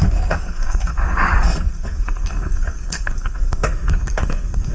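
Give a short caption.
Underwater sound picked up by the camera: muffled water noise with many small crackling clicks.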